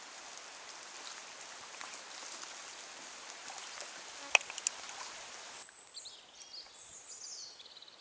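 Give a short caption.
Rain falling on leaves as a steady hiss with scattered louder drips.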